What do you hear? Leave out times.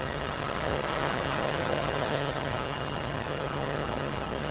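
Jet airliner's twin turbofans at takeoff power.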